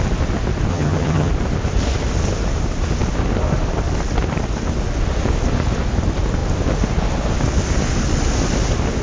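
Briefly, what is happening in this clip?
Storm waves breaking over a sea wall and washing across a promenade, with strong wind buffeting the microphone as a loud, steady rush.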